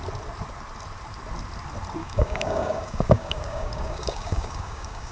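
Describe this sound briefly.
Muffled underwater sound as heard by a camera under the sea: a steady low rumble of moving water, with scattered clicks and knocks.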